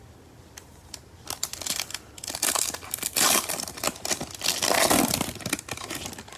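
A Topps Chrome trading-card pack's foil wrapper being torn open and crinkled by gloved hands, crackling for about five seconds after a quiet start.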